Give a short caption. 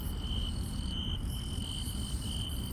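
Chorus of night grass insects: one sings a steady pulsing trill, while higher-pitched chirping comes and goes above it, over a low rumble.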